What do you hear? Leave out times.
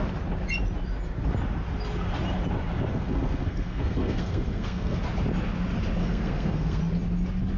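Pickup truck driving slowly over rough, rutted landfill dirt, heard from inside the cab: a steady engine drone with frequent rattles and knocks from the body and cab over the bumps.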